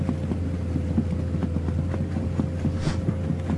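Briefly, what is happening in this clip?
Komatsu PC210 excavator's diesel engine running steadily with a low throb while the machine travels through shallow muddy floodwater, a rapid rattling and a faint steady whine over it.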